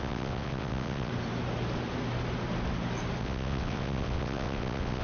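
Fast, churning river water rushing below a dam, a steady wash of noise with a low hum underneath.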